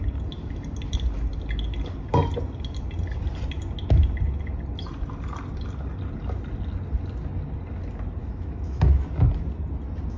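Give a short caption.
Coffee dripping from a V60 pour-over filter in small, irregular drips.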